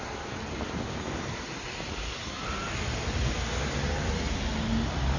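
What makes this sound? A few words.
traffic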